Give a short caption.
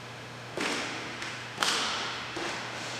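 Roller hockey play.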